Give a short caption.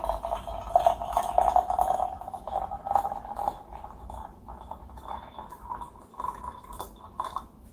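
Water poured from a kettle into a glass tea pitcher over loose tea leaves.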